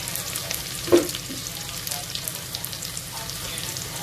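Chopped garlic sizzling and crackling steadily in hot oil in a metal pot, frying on its way to golden brown. One brief louder sound about a second in.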